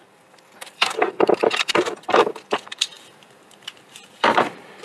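A white USB cable being handled and its plug pushed into a plastic power bank: a quick run of small plastic clicks and rattles about a second in, then a sharper click near the end as the plug goes in.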